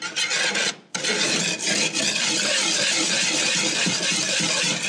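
Wire whisk beating eggs and sugar in a wooden bowl: a quick, steady scraping and rattling, after a brief break about a second in.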